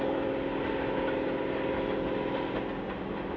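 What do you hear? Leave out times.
Class 55 Deltic locomotive D9009 Alycidon, powered by two Napier Deltic two-stroke diesel engines, passing with a train of coaches.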